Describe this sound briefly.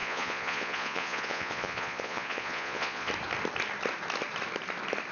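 Audience applauding steadily: a dense patter of many hands clapping at once.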